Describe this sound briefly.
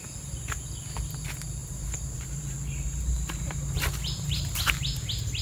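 Outdoor ambience.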